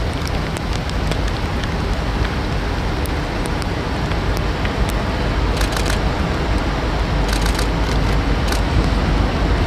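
Diesel freight locomotives approaching from a distance: a low, steady rumble that grows slowly louder, with scattered faint clicks on top.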